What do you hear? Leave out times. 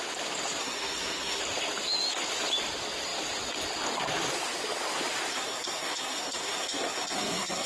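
Cape buffalo herd drinking and wading in a shallow river: water sloshing and splashing under their hooves, with a few louder splashes and knocks.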